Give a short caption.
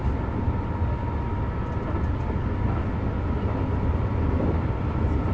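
Keikyu New 1000 series (1800 subseries) electric train running, heard from inside the front car: a steady low rumble from the running gear with a faint, even high hum above it.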